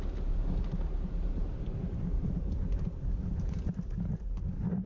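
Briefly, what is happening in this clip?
Vehicle driving over a rough gravel track: a loud, steady low rumble of engine, tyres and wind on the microphone, with occasional knocks and rattles from the rough surface.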